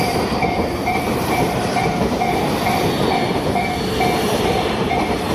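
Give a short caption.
Electric commuter train running past a level crossing, with rumbling and wheels clacking over the rail joints.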